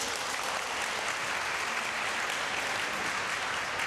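Audience applauding: a steady clapping of many hands.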